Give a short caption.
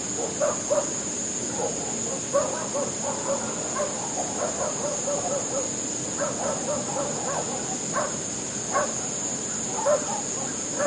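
Night ambience of calling animals: many short, irregular chirps and calls over a steady high-pitched insect hum.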